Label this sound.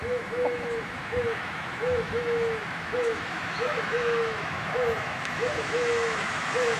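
dove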